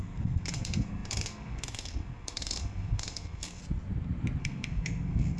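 Fingers plucking across the teeth of a small plastic toy comb, making runs of quick raspy, ratchet-like clicks, over a low steady rumble.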